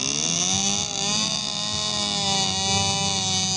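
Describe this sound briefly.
Two-stroke chainsaw running at high revs while cutting into a wooden log, its pitch dipping and rising again as the throttle and load change.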